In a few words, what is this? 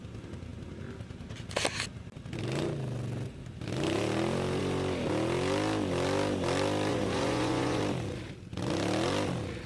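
ATV engine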